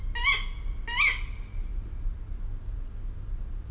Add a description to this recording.
Heard during an all night recording. The owl seems to be flying from tree to tree. recorded with a Mix Pre 6 II and 2 Sennheiser MKH 8020s